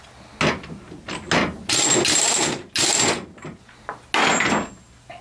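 Air impact wrench hammering in three short bursts, with a few metal clanks before them, as it drives the screw of a clamshell bearing puller to pull a carrier bearing off a Ford 9-inch differential carrier.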